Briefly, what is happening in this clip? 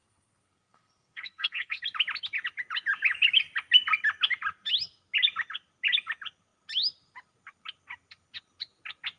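Decoy bulbul (merbah) singing from a trap cage: spells of fast, chattering notes, four spells with pauses between them, ending with a few rising whistled notes.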